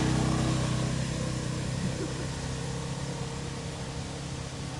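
A motor vehicle's engine running steadily, slowly fading as it moves away.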